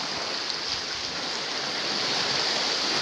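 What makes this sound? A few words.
sea waves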